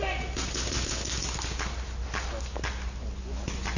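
Paintball markers firing: a quick string of sharp shots, several a second, starting about half a second in, then scattered single shots, over a steady low rumble.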